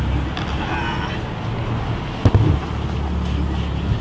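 Low, steady car engine and road rumble heard from inside the cabin as the car moves slowly. A single sharp knock comes about two and a half seconds in.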